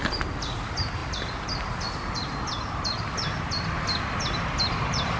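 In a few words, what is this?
bird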